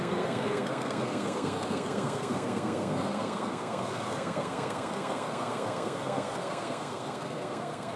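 Steady background din of a busy exhibition hall, a murmur of many voices, mixed with the running of a model train along its track.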